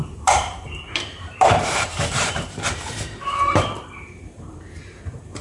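Metal ladle knocking and scraping against a metal soup pot while the soup is seasoned and stirred: a few separate clinks, one followed by about a second of scraping and another ringing briefly.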